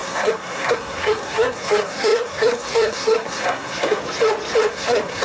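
A lathe tool cuts into the centre of a spinning steel axle part, making a rhythmic scraping cut about three times a second, each stroke with a short ringing tone.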